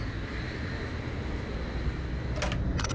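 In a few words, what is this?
boat engine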